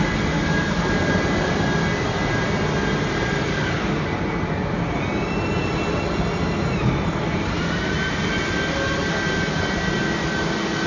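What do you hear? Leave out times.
QUICK K6090T CNC routers running.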